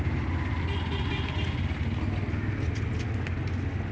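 Auto-rickshaw (three-wheeler) engine running with a steady low rumble, amid street traffic.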